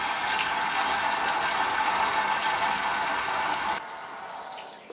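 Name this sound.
water tap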